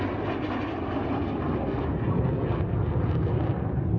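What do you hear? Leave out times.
F-35A Lightning II's single F135 turbofan jet engine, loud and steady as the fighter manoeuvres overhead.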